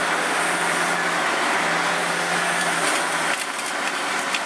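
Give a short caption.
Wheeled forestry excavator's diesel engine and hydraulics running steadily, the engine note rising and falling under load as the grapple-saw boom swings and lifts a felled tree. There are a couple of brief knocks.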